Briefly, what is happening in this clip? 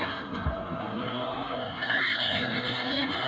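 Car doing a burnout: the engine is held at high revs, its pitch rising and falling, while the rear tyres spin and squeal.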